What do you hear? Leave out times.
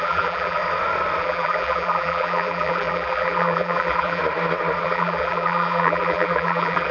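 Multirotor drone's electric motors and propellers whining steadily, heard from its onboard camera, the pitch wavering slightly up and down as the craft holds and turns.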